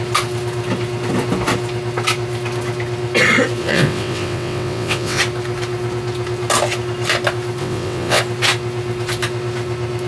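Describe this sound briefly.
Scattered small clicks and taps of laptop parts and connectors being handled and fitted during reassembly, over a steady low hum.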